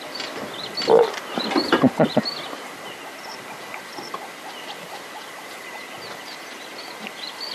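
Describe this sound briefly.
Young lions growling and snarling in a play fight.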